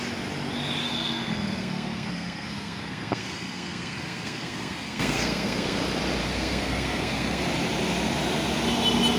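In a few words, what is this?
bus engine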